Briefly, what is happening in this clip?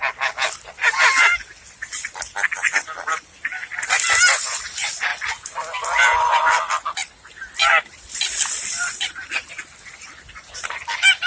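A flock of white domestic geese honking over and over in short, overlapping calls as they crowd in to be hand-fed.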